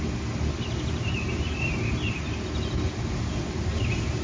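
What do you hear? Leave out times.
Small birds chirping off and on over a low, steady outdoor rumble.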